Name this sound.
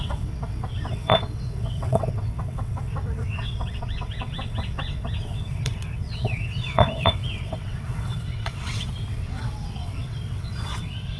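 grinding stone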